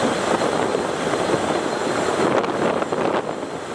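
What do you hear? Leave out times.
Steady rushing noise of wind and rough, choppy river water, with the drone of a large multi-deck passenger launch's engines as it crosses.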